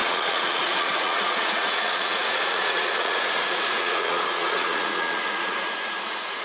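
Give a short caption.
Öresundståg electric multiple unit pulling away.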